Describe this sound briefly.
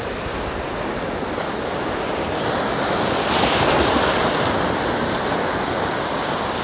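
Sea surf breaking on a sandy shore.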